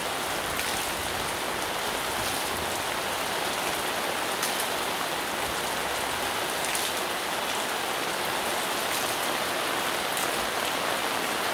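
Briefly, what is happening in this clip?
Heavy downpour beating on a fabric pop-up canopy and splashing on the wet street: a steady, dense hiss with scattered sharper drop hits.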